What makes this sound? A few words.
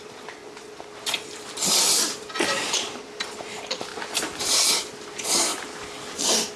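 noodle slurping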